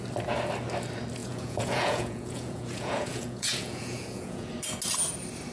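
A metal fork scraping and clicking against a bowl while shredding moist, cooked chicken, with soft squishing of the meat; the clicks come irregularly, with a quick cluster of sharper ones near the end. A faint steady hum runs underneath.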